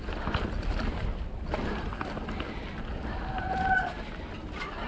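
Mountain bike riding over a dirt trail: tyre noise and the bike rattling and clicking over bumps, with a low rumble of wind on the microphone. About three and a half seconds in, a short squeal on one steady tone sounds for under a second.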